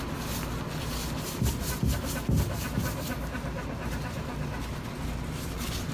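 Paper towel rubbing polish over a granite slab in repeated strokes, with three dull thumps close together about two seconds in.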